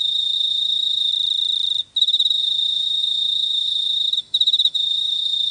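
A cricket trilling in long, high-pitched trills of about two and a half seconds, each starting with a few quick pulses and broken by a brief pause.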